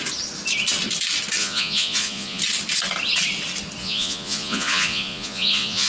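Spice rub shaken from a shaker bottle over a rack of baby back ribs: faint, irregular rattling shakes. Birds chirp in the background.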